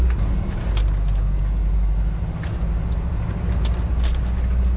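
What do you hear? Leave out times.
Isuzu NPS 4x4 truck driving slowly along a sandy bush track, a steady low engine and drivetrain rumble heard from inside the cab.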